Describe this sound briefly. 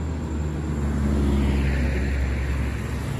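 Road traffic: a loaded sugarcane truck's engine running at low revs as it pulls away.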